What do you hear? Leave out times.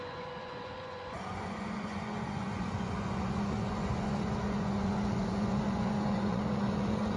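John Deere tractor pulling a corn planter across a field, its engine running steadily under load with a few steady whining tones.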